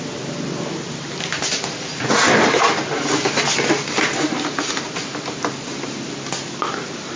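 Hands handling a stormtrooper helmet replica as it is lifted from the table and brought up close: soft knocks, small clicks and rustles. They start about one and a half seconds in and are loudest about a second later.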